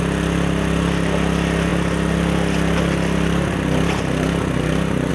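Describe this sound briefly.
Small petrol engine of a portable fire motor pump running steadily under load.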